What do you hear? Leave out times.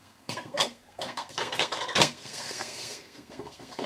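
Small plastic toy tea set pieces clicking and rattling against each other and the table as cups, saucers and a pitcher are lifted out of a clear plastic teapot-shaped holder and set down. The clatter comes in bursts with short pauses between them.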